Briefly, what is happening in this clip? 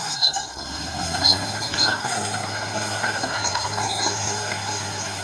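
Caterpillar D6R XL bulldozer's diesel engine running steadily.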